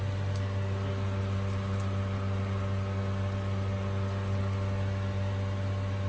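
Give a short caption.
Steady low machine hum of commercial kitchen equipment, with a few faint scrapes of a metal spatula in a wok as the fried rice is tossed.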